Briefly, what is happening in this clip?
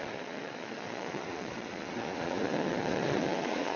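Sea waves breaking and washing up and back over a pebble beach.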